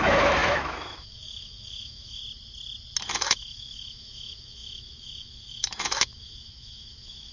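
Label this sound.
engine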